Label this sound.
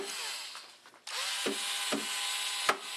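power tool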